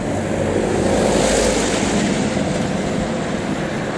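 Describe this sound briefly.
EMD diesel-electric locomotive hauling a passenger express, its diesel engine running as it approaches.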